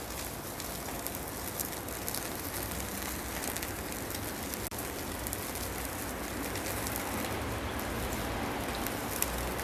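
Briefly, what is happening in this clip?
Charcoal fire crackling under meat on a kettle grill, with dripping fat sizzling and popping in sharp little cracks.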